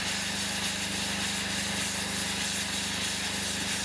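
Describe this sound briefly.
Firework fountains (gerbs) on ground set pieces hissing in one steady, unbroken rush of spraying sparks, with a low steady hum beneath and no bangs.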